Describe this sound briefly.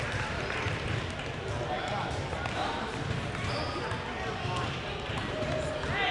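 A basketball being dribbled and bouncing on a hardwood gym floor during a youth game, with players running. Voices shout and chatter throughout, ringing in the large gym.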